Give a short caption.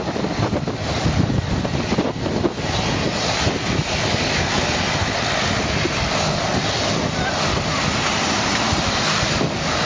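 Twin-engine jet airliner's engines at takeoff thrust: a loud, steady rushing roar, with wind buffeting the microphone.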